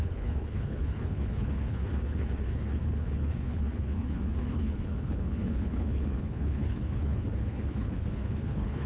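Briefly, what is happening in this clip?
Torqstorm-supercharged 392 Hemi V8 in a RAM pickup idling: a steady low rumble.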